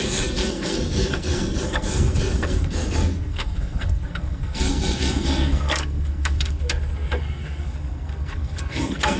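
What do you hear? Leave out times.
Aerosol can of Fluid Film rust-proofer hissing in spurts through a long plastic extension hose inside a truck's rocker panel, mixed with the hose rubbing and scraping against the metal as it is worked along.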